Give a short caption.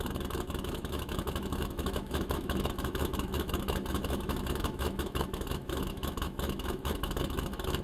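Camshaft-modified C6 Corvette Z06 LS7 V8 with Corsa exhaust, running at or near idle with an uneven, choppy lope from its Lingenfelter GT21 camshaft.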